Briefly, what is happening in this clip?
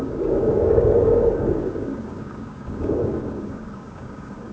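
Thunder rumbling.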